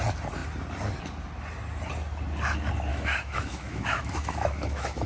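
American bully dogs giving short whimpers and yips several times in the second half while they play, over a steady low rumble.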